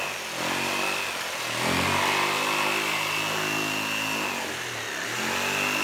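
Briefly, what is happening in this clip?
Corded Ryobi jigsaw cutting plywood. The motor and blade run continuously.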